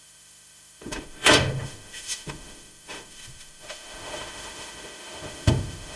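A sharp knock about a second in, followed by light scuffs and small knocks of someone moving about, and a duller thump near the end.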